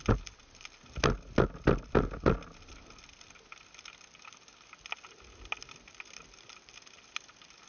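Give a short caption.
Underwater ambience: faint, steady crackling and clicking of the sea.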